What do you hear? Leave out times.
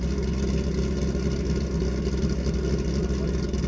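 Car engines revving in repeated blips, the pitch rising and falling with each blip.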